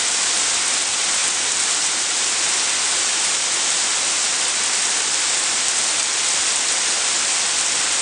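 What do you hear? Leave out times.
Heavy rain pouring onto a puddled asphalt parking lot, a steady, even hiss that neither swells nor fades.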